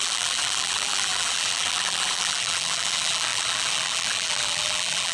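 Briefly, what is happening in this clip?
Stihl GTA 26 cordless mini chainsaw cutting through a log about four inches thick, chain rasping through the wood. The motor's pitch wavers as it wants to bog a little under the load.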